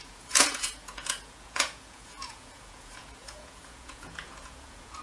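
A few sharp clicks and taps of hands handling a toy quadcopter's white plastic frame arm and its motor plug, the loudest about half a second in and again near two seconds, with softer ticks between.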